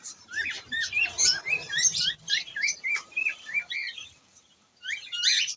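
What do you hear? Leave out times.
A shop full of caged pet birds, budgerigars, lovebirds and small finches, chirping and squawking over one another in short calls.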